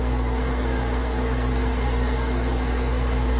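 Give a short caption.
Steady machine hum with several constant tones, from an unseen motor or appliance in the room. Now and then a faint metallic click from channel-lock pliers and a hand working a threaded gas fitting.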